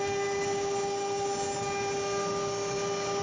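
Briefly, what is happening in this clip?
Multi-spindle CNC router with rotary axes carving: the spindle motors run with a steady high-pitched whine, over a rough cutting noise as the bits mill the turning workpieces.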